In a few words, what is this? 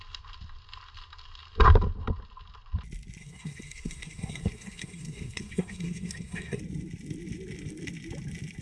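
underwater ambience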